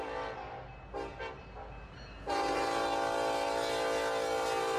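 Freight locomotive air horn sounding a chord: a fading blast, two short toots, then one long loud blast that cuts off suddenly near the end.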